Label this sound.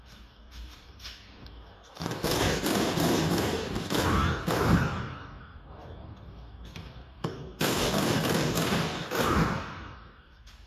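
impact wrench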